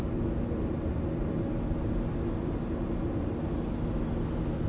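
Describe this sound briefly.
Steady engine and road noise heard inside a car's cabin while cruising at highway speed.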